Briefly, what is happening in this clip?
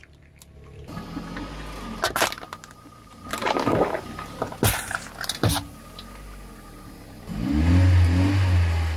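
A car tyre rolling over and crushing objects: a run of sharp cracks and snaps.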